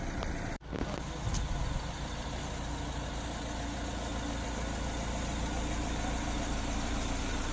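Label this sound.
vehicle engine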